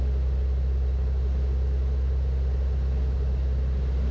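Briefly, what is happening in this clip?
Light aircraft's piston engine droning steadily in the cockpit on final approach.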